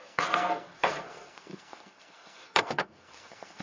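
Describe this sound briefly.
Someone rummaging through small wooden cabinets in a cramped wood-panelled camper: irregular knocks and clatters of things being moved about.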